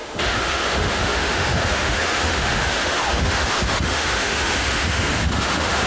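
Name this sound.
ocean surf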